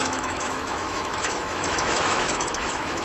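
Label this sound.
concrete mixer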